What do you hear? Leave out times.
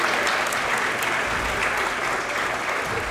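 Audience applauding.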